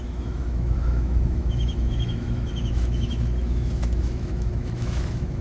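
Steady low rumble of outdoor background, with a few short high chirps and a brief rustle about five seconds in.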